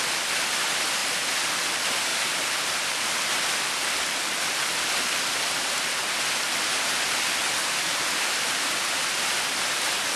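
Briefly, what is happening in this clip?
A rocky creek and small waterfall running steadily: an even, unbroken wash of water noise with no separate splashes standing out.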